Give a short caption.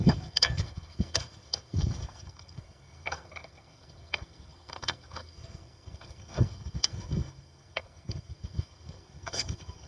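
Metal ladle clinking and scraping against an aluminium soup pot while stirring and scooping out broth, with scattered light ticks and small splashes.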